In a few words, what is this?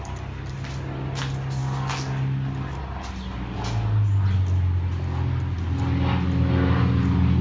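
motorcycle engine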